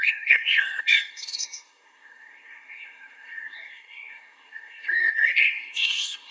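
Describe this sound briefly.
Male common (Eurasian) blackbird singing.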